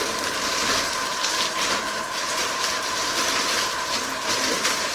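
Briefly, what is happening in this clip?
Clear plastic packaging rustling and crinkling as it is handled and pulled off during unpacking.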